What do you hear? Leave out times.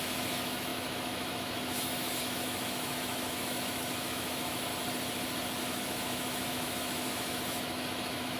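A motor running steadily with a constant, unchanging hum.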